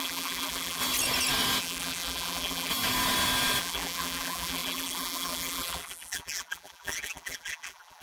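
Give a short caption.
An old milling machine runs with a steady motor hum while its cutter works into a steel plate, with scratchy, uneven cutting noise on top.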